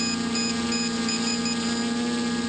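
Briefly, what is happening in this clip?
Multicopter's electric motors and propellers whining steadily, heard from the camera mounted on the craft.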